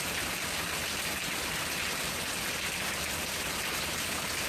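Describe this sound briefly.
Steady rain falling on the leaves of a magnolia tree and a house roof: an even, continuous hiss of many small drops.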